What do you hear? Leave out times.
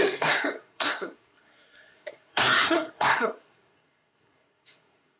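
A woman coughing hard in bouts.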